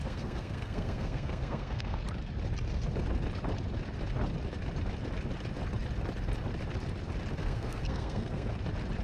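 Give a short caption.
Steady rush and rumble of wind on a sulky-mounted camera moving at racing speed behind a Standardbred in harness, with a constant rattle of hooves and sulky wheels on the dirt track.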